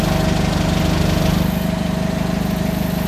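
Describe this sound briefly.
Nissan forklift's engine running steadily while it carries the roughly 3200 lb bandsaw over a trailer deck.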